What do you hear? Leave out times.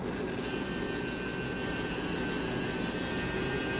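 Handmade rotary tattoo machine running. Its small electric motor spins the cam wheel and drives the needle bar with a steady high buzz.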